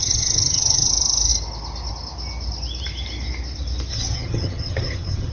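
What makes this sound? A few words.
insect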